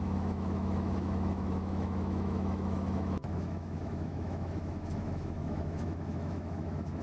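Large road milling machine working: its diesel engine runs steadily with a low hum under a dense grinding noise as it mills the surface and conveys the cuttings into a truck. The sound drops out for an instant about three seconds in, then carries on with a slightly different tone.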